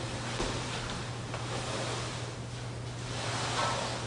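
Canvas drop cloth being pulled and spread across a hardwood floor: soft rustling and sliding of the fabric, over a low steady hum.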